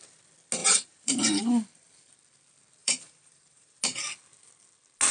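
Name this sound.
stir-frying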